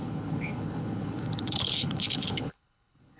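Low background hiss of a live video-call audio feed, with a few short crackly bursts about one and a half seconds in. Near the end the audio cuts out to dead silence for about half a second: the connection dropping out.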